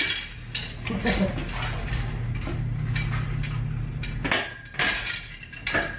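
Shop crane with the freshly pulled engine hanging from its chain being rolled across a concrete garage floor, the chain and hoist clinking and rattling, with one sharp metal clank a little under four and a half seconds in.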